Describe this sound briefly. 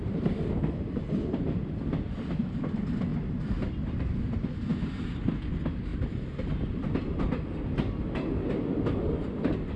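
Passenger train running along the track: a steady heavy rumble with the wheels clattering over rail joints.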